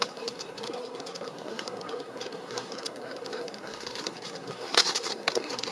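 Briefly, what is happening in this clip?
Fishing tackle being handled while a lure is swapped: scattered light clicks and rustles.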